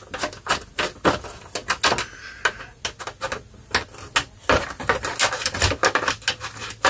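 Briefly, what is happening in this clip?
Irregular small clicks, taps and scrapes from working the handle screws out from inside an old radio cabinet.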